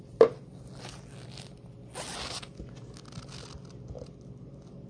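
Gloved hands handling a clear plastic container: a sharp click about half a second in, then a short rasping scrape about two seconds in, with faint rubbing and rustling between.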